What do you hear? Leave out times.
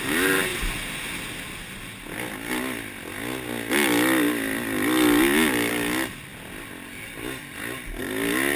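Yamaha YZ450F four-stroke single-cylinder dirt bike engine being ridden hard on a sandy motocross track, the throttle opened and closed over and over so the pitch keeps rising and falling.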